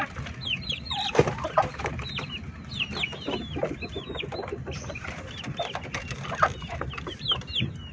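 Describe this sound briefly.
A mixed flock of backyard chickens, large and small, clucking, with many short calls overlapping.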